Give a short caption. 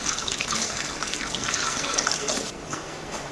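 Kitchen tap running into a metal bowl of water in a sink while hands turn and rub boiled eggs under the stream.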